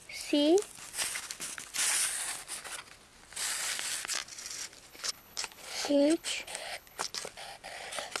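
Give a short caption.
Scratching and rustling of drawing or writing on paper, with many sharp clicks and taps and a few longer scratchy strokes. A child's voice gives three short hums.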